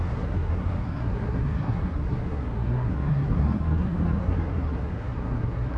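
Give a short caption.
Vehicle engine noise: a steady low rumble.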